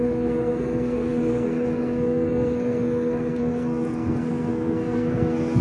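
An engine running at a steady speed: a constant drone with an unwavering hum and no change in pitch.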